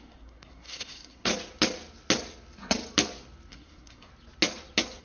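About nine sharp cracks in quick, uneven groups of two or three, each dying away briefly.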